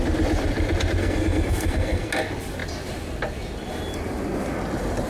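Motorcycle engine running with an evenly pulsing low note as the bike rolls to a stop, the note dropping away about one and a half seconds in. A couple of sharp clicks follow.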